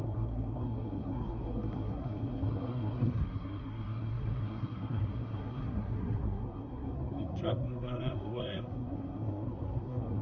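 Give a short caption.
Steady road noise inside a moving vehicle at highway speed: engine and tyre rumble.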